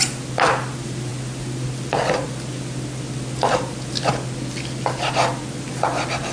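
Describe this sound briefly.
Chef's knife cutting and chopping cooked chicken breast on a wooden cutting board: irregular knocks of the blade against the board.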